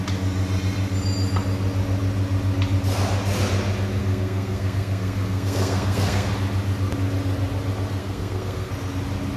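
A steady low machine hum runs throughout, with two short hissing rushes about three and five and a half seconds in.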